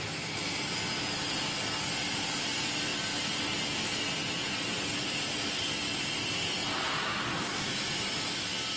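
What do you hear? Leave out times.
Stainless-steel strawberry bubble washing machine running: its bubble generator churns the water in the tank while the spray-bar nozzles hiss, making a steady rushing noise with a faint low hum beneath.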